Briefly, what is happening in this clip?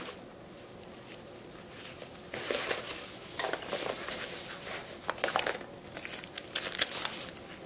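Hands packing small toiletry items back into a fabric train case: plastic pouches and wrappers crinkling and rustling.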